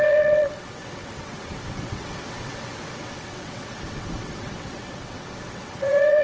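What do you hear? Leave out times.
Steam whistle of Bure Valley Railway's 15-inch gauge locomotive No. 7 Spitfire giving two long toots.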